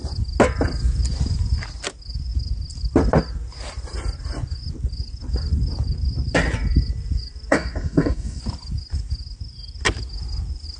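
A cricket trilling steadily at a high pitch. Over it come several sharp knocks and clacks, the loudest about two and a half seconds in, as a metal bee smoker and a wooden hive with a metal lid are handled.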